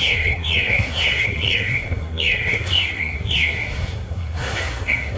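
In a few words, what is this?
bird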